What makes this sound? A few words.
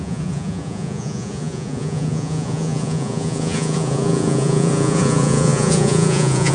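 vehicle engine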